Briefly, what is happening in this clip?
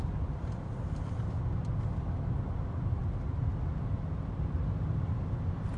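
Inside the cabin of a 2000 BMW E39 540i, its 4.4-litre V8 and the tyres give a steady low rumble while the car drives along at an even pace.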